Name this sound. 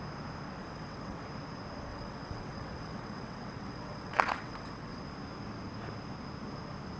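ambient noise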